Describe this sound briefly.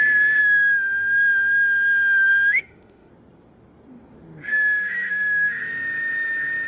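A person whistling three long, steady notes at the same high pitch, the first shorter than the other two, each ending with a quick upward flick. The whistling is used as sound healing to balance the body.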